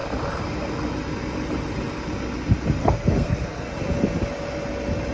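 The hydraulics of a wood-chip trailer's tilting roof panel run with a steady whine over a low rumble, with a few short creaks and knocks about three seconds in.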